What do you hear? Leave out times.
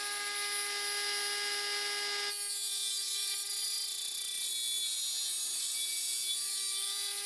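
Dremel rotary tool with a cut-off wheel running at a steady high whine while cutting through an aluminium tab.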